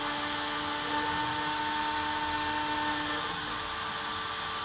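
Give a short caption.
Homemade CNC router's rotary-tool spindle running steadily with a V-bit cutting into particleboard, while the stepper motors driving the axes whine in steady tones that start and stop several times as the machine moves.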